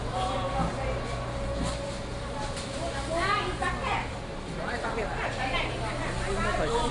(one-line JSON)
{"title": "新屋公有零售市場, Xinwu Dist. - Walking in the market", "date": "2017-07-26 08:06:00", "description": "Walking in the market, traffic sound, Cicada cry", "latitude": "24.97", "longitude": "121.10", "altitude": "92", "timezone": "Asia/Taipei"}